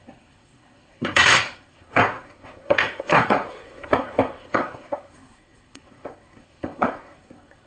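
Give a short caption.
Spatula scraping and clacking against the inside of a stainless steel pot while stirring chicken pieces.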